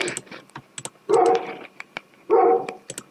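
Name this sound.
dog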